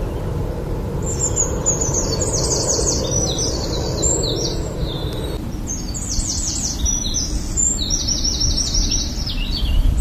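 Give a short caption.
Garden birds singing, with several runs of rapid, evenly repeated high notes, over a steady low outdoor rumble.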